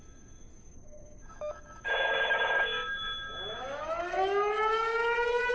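Cisco IP phone sounding an emergency fire alert through its speaker. A short buzz (the text-message delivery tone) comes about one and a half seconds in, then a siren wail that rises in pitch and holds high: the prerecorded alert-siren sound file being played out on the phone.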